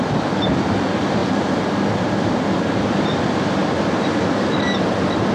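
Steady rushing noise of wind and floodwater, with the water pouring through a broken levee.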